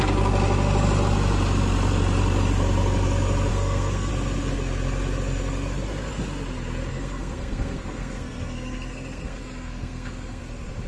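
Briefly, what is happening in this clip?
JCB backhoe loader's diesel engine running close by.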